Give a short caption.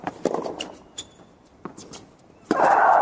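Tennis rally.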